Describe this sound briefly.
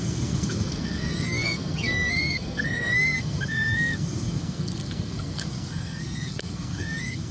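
Infant long-tailed macaque crying.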